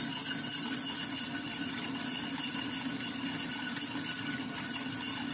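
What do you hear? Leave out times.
Portable gas stove burner running with a steady low hum.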